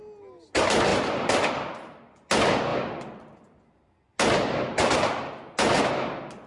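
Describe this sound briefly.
About twenty shots from an AR-15 rifle in 5.56, fired one at a time and in quick pairs, each with a long echoing tail from the indoor range.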